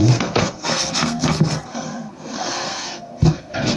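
Handling noise: rubbing and scraping with scattered clicks, and one sharp knock about three and a half seconds in.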